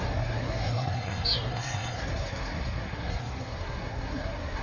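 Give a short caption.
Distant container freight train rumbling steadily past, slowly fading away. Songbirds chirp over it a few times.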